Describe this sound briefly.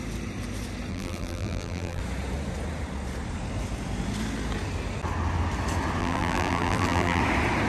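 City street traffic.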